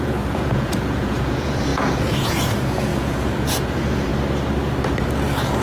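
Rotary cutter blade rolling through fabric along an acrylic quilting ruler on a cutting mat: faint scraping strokes, with a sharp click about one and a half seconds in.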